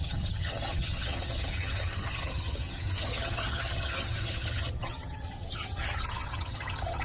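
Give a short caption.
Water running steadily from two small teapot-shaped spouts and splashing into the water of a small aquarium, fed by a garden hose.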